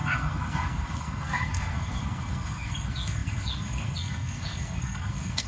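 Small dog nosing and scratching in loose dirt, a few faint scrapes over a steady low rumble. About three seconds in comes a quick run of four short, high, falling chirps.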